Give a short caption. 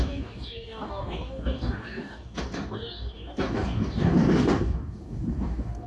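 Electric train running over rail joints and switches.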